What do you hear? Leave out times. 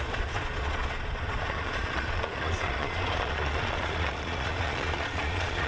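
Double-stack container well cars of a freight train rolling past steadily: a continuous low rumble of steel wheels on the rails.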